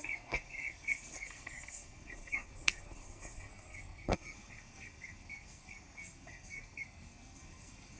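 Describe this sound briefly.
Yard poultry.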